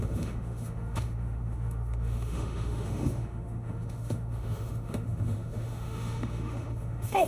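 A steady low hum, with faint scrapes of a fingernail creasing a fold in white paper. The paper rustles as it is lifted near the end.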